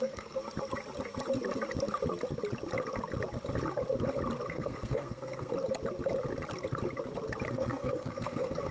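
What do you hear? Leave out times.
Underwater water noise with scuba bubbles.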